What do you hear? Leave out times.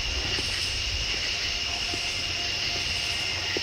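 Crickets calling in the dark, a steady high-pitched trill, over a low rumble and a few soft clicks of footsteps and camera handling.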